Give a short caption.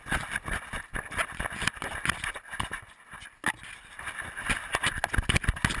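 A collar-mounted action camera jostled and knocked about on a running dog: rapid, irregular thumps and rattles from the dog's galloping strides.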